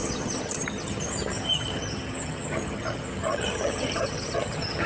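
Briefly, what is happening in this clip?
Small birds chirping and twittering over a steady outdoor background, with a few sharp knocks.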